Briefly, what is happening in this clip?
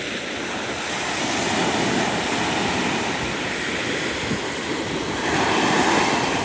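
Small ocean waves breaking and washing up a sandy beach.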